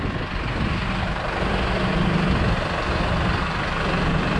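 Street traffic: cars passing and a truck engine running with a steady low hum that sets in about one and a half seconds in.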